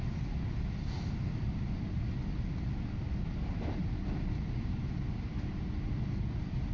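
Running noise inside a moving electric train on the Tokaido Line: a steady low rumble from wheels on rails and the car body. A faint steady tone rises out of it for a couple of seconds past the middle.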